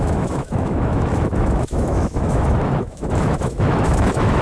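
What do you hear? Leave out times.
Mountain bike running fast downhill over a dirt trail covered in dry leaves: loud wind rush on the helmet-camera microphone, mixed with the tyres rolling through the leaves and the bike rattling over bumps.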